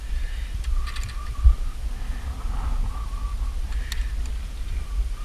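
Wind rumbling on the microphone, with scattered small clicks and scrapes as a wire loop is worked off a weathered wooden gate post and the wooden gate is moved. A few short high squeaks come through.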